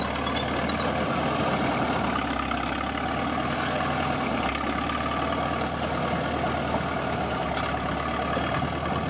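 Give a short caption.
Caterpillar D4 crawler dozer's diesel engine running steadily while it pushes dirt, its pitch dipping and rising a few times as the blade takes and sheds load.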